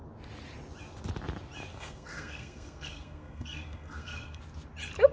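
A three-week-old silver Persian kitten giving small squeaky mews, with one loud, short squeal falling in pitch near the end.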